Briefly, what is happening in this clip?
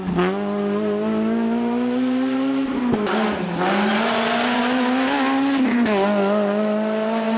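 Honda Civic rally car's four-cylinder engine at high revs, its pitch climbing and dropping again and again through gear changes and lifts for corners. Heard as several separate passes joined by abrupt cuts.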